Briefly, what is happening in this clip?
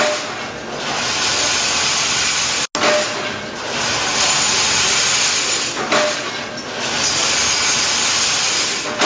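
Automatic chain link fence weaving machine running, a steady metallic whir and clatter of wire being woven into mesh.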